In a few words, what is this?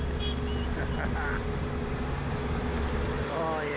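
tractor engine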